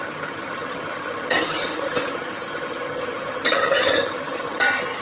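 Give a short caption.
A steel ladle stirring and scraping a thick masala frying in an aluminium pressure cooker, over a steady low sizzle.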